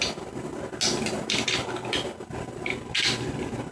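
A set of dentures clicking and scraping against each other as they are handled and fitted together: a handful of short, faint clicks, the loudest about three seconds in.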